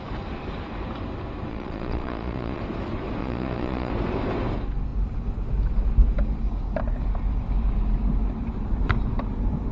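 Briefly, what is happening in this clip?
Toyota 120 Prado V6 automatic climbing a steep dirt 4x4 track in low range: steady engine and tyre noise with two sharp knocks.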